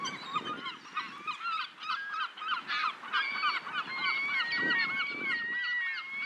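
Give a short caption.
A flock of large gulls calling over and over in a dense, overlapping chorus of short yelping calls while squabbling over food on the water.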